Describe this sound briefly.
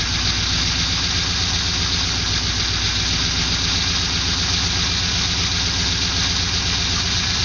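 A 2002 Pontiac Trans Am's LS1 V8 engine idling steadily with a rhythmic knock, coming from an engine that has just been rebuilt.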